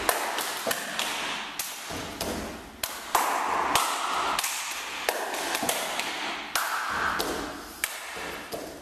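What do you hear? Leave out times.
Body percussion: claps, body slaps and foot stomps on a wooden floor in a quick, uneven rhythm of sharp taps and thuds.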